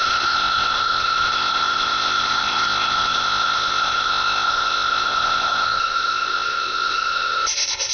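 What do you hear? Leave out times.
A small steel part rubbed back and forth by hand on sandpaper laid flat on a metal plate, lapping it down a few hundredths of a millimetre to a fit.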